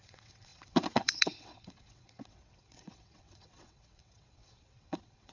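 A dog's paws and nose knocking against an upturned plastic bowl on the ground: a quick cluster of sharp knocks about half a second in, then a single knock near the end.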